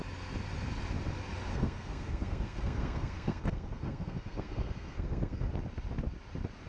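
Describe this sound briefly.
Wind buffeting the microphone of a camera on a moving bicycle, over the rumble of passing road traffic.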